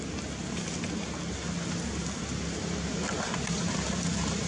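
Dry fallen leaves crackling a few times, sharply, as macaques step and move on the leaf litter, over a steady low background rumble.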